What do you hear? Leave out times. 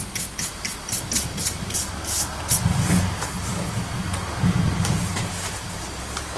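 Paintbrush bristles stroking a wet stain onto a wooden model tunnel portal.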